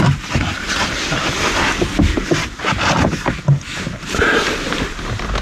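Handling noise from a cabin air filter and its plastic housing behind the glovebox: rustling with a series of irregular light knocks and clicks.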